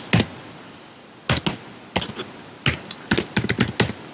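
Computer keyboard keystrokes while typing code: a few scattered key presses, then a quicker run of typing in the second half.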